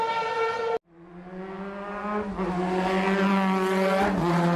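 MotoGP racing motorcycle engine: a high, steady engine note cuts off abruptly about a second in, and a lower steady engine note builds up in its place.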